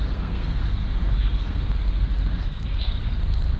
Nangan Township, Taiwan - In the playground
In the playground, Many soldiers are doing sports